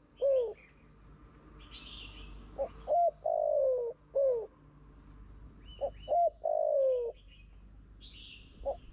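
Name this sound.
dove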